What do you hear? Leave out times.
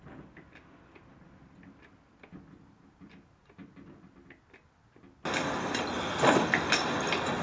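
Hand-pumped hydraulic body-work ram (porta power) being worked to push a sheet-metal body panel up, giving irregular light clicks and ticks over a hiss. The sound drops to near silence.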